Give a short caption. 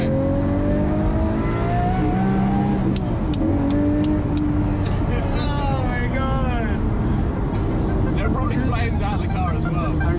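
Mid-engined supercar's engine heard from inside the cabin, revving hard in several long rising sweeps, the pitch dropping back sharply between them as it shifts gear.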